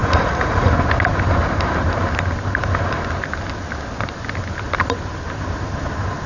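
Muffled steady rumble of a motorbike ride in heavy rain, with a handful of sharp taps from raindrops striking the camera.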